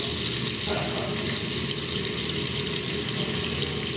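Thin slices of goose breast searing in hot butter and garlic in a frying pan: a steady sizzle.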